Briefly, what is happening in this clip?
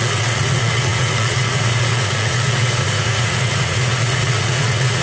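Rice-polishing machine running with a steady low hum, polished white rice pouring continuously from its chute into the stainless-steel outlet hopper with a constant dense hiss.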